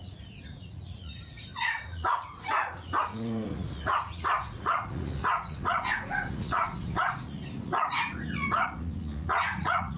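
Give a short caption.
A dog licking its deep wound to clean it.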